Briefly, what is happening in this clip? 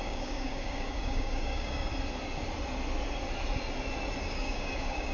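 Container wagons of a freight train rolling past on the rails.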